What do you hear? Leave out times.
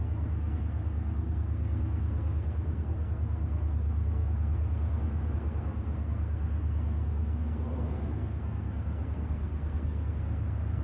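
Patrol vessel's engines heard across the water: a low, steady drone with a fast, even pulsing beat.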